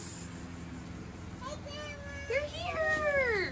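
Young children calling out excitedly in high voices, with long falling calls loudest in the second half, over the low steady running of a vehicle engine pulling up close.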